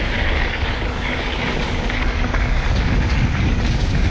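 Wind buffeting the microphone of a moving camera: a steady low rumble with a hiss above it.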